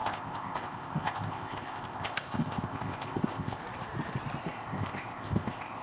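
A showjumping horse cantering on a sand arena surface: a steady run of dull hoofbeat thuds.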